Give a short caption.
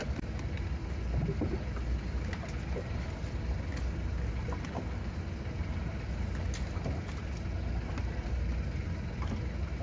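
Steady low rumble of wind and water around a small boat drifting on calm sea, with a few short knocks and clicks.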